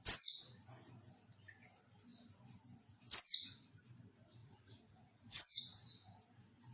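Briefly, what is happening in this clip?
Female white-eye (pleci) calling.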